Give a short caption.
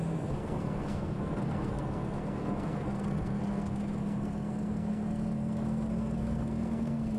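Scania diesel engine of an Ikarus EAG E94 bus, heard from inside the passenger cabin as the bus drives along.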